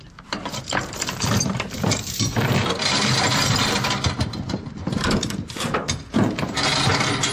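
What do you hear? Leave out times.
Clanks, knocks and metal scraping as the sheet-metal hood of an old Ford 8N tractor is opened and the rusty fuel-tank cap is handled.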